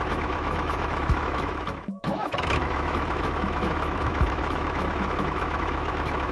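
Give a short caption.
Tractor engine idling steadily with a regular knock.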